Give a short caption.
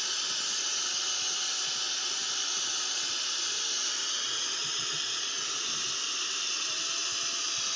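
Handheld canister gas torch burning with a loud, steady hiss as its flame heats a steel axe head.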